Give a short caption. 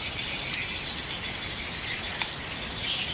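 Steady high-pitched drone of insects in riverside ambience.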